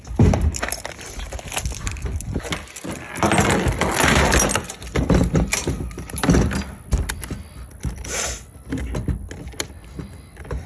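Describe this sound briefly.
Irregular knocks, clunks and rattles of hands handling tools and plastic fittings.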